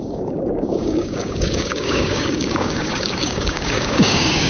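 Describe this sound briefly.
Seawater rushing and splashing along the sides of a surfboard as it is arm-paddled through the water.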